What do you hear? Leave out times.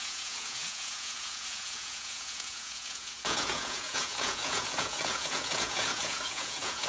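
Chicken breast frying in avocado oil in a skillet: a steady sizzle with sharp crackling pops of spitting oil.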